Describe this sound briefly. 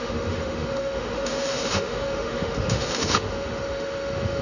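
Stick (arc) welding on a truck's exhaust pipe.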